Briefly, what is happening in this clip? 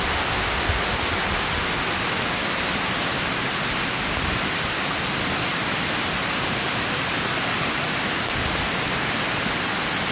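Steady rushing of a forest stream, an even hiss of water that does not change, with a few faint clicks.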